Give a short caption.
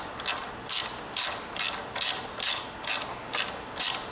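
Socket ratchet clicking as a bolt on the tiller's tine hub is tightened: a few scattered clicks.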